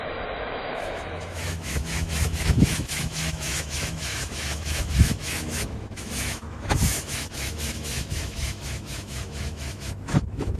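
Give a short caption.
Pressure washer spraying a cleaning mix through a foam lance: a steady hiss of spray.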